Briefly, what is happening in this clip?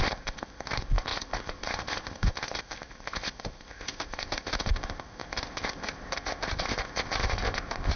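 Mountain bike riding over packed dirt, its tyres crunching and scraping on the trail along with constant rattling and irregular low thumps over the bumps and jumps.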